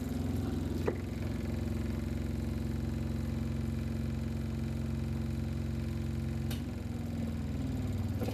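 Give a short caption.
Spin-dryer motor of an Aqua twin-tub washing machine running with a steady hum, on a new 5 µF capacitor fitted to cure a weak spin.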